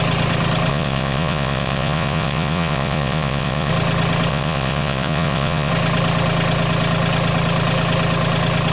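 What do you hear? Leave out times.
Mahindra 1626 compact tractor's diesel engine idling steadily.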